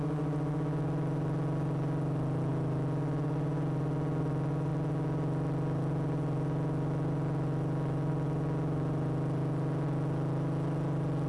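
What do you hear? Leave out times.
A 450-size quadcopter's four MultiStar 2212 920kv brushless motors spinning 12-inch carbon-fibre props, heard loud and close on the onboard camera as a steady multi-toned hum while it hovers.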